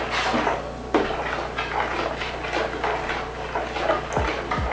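A spoon scraping and clinking against the sides of a mixing bowl while melted oils for soap are stirred, with a sharper clink about a second in. Two low thumps come near the end.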